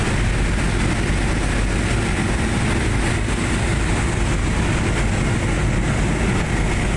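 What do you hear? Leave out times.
Steady low drone of a ship's engines mixed with the rush of the foaming wake churning behind the vessel.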